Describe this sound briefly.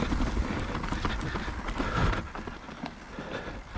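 Mountain bike riding down a rough trail: heavy wind noise on the microphone over tyres on dirt and stones and the bike rattling over bumps.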